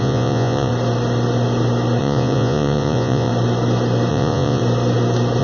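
Steady low electrical hum, unchanging throughout.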